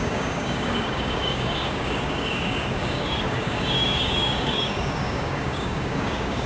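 Steady rumble of road traffic from the street, with faint high-pitched tones coming and going above it.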